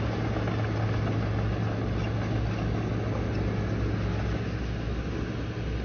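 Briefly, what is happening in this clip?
Diesel engines of a Shantui crawler bulldozer and a dump truck running at a steady drone.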